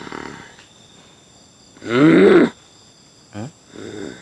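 A person's voice making wordless vocal sounds: a short one, then a loud drawn-out cry with bending pitch about two seconds in, then two brief ones.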